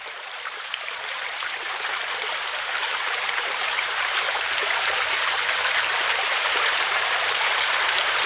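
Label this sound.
stream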